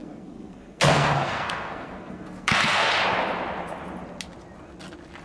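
Two loud gunshots about a second and a half apart, each sudden with a long fading tail. One of them is the shot of a .577 Snider-Enfield Mk III short rifle fired from a bench rest.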